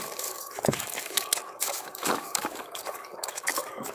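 Close eating sounds of rice and curry eaten by hand from steel plates: a steady run of small wet clicks and crackles from fingers squeezing and scooping rice and from chewing.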